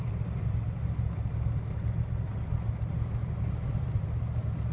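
Steady low drone of a car heard from inside its cabin.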